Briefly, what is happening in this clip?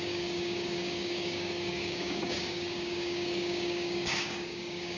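Hydraulic press machinery running with a steady hum and hiss and a held tone.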